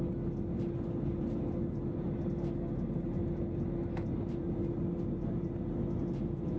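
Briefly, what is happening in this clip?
Jet airliner cabin noise heard from a window seat: a steady engine and airflow roar with a constant droning hum.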